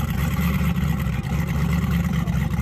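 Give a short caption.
Supercharged engine of a Checkmate power boat idling steadily with a low, even note.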